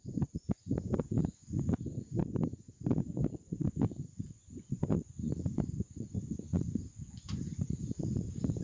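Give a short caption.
Wind buffeting the microphone in loud, gusty, irregular rumbles, over a faint steady high-pitched drone.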